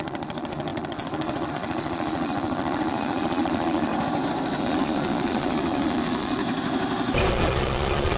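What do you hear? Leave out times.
Diesel tractor engines running with a fast, even pulse, heard across several edited shots. The sound changes abruptly at each cut.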